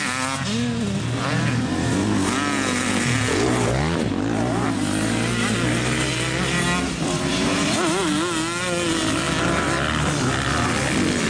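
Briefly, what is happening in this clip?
Off-road motocross motorcycle engines revving hard on a dirt track, the pitch rising and falling repeatedly as riders accelerate, shift and back off through the turns.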